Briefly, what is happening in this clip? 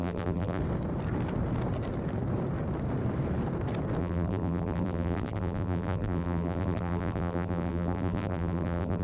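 Steady wind rush on the microphone of a motorcycle riding at speed, with the engine and road noise running underneath.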